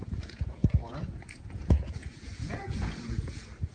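Indistinct voices in the room, with three low thumps from the handheld camera being handled: two close together about a second in and a single one near two seconds.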